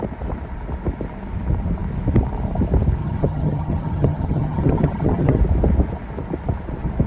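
Strong wind buffeting the microphone: a heavy low rumble with frequent short pops.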